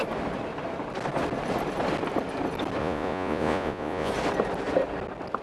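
Off-road vehicle driving slowly over a rough, rocky dirt road: a steady rumble of engine and tyres with frequent small clicks and knocks of stones and rattles, and a few sharper knocks about five seconds in and near the end.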